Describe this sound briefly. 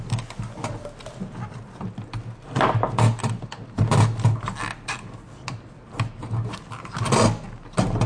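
Irregular clicks, knocks and rattles of hard plastic as the fuel pump module is handled in the fuel tank's opening and its fuel-line connectors are worked loose, with short flurries of clicking now and then.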